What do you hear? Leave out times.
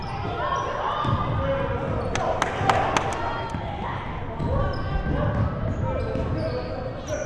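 Basketball bouncing on a hardwood gym floor as it is dribbled up the court, under continual indistinct calling from players and spectators. The large hall makes the sound echo.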